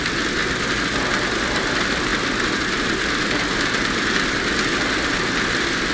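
Steady background rain, an even hiss of rainfall.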